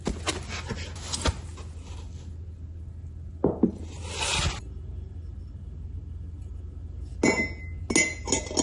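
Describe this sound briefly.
Unboxing a ceramic infuser mug: cardboard flaps rustling and tapping.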